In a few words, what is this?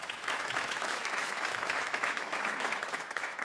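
audience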